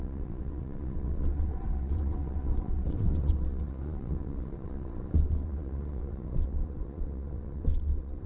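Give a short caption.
Road and tyre noise heard from inside a moving car, with a few sharp thumps, as the car slows down.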